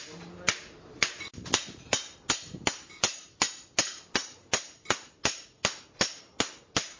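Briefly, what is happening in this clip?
Hammers striking a steel machete blade on a steel anvil, each blow ringing.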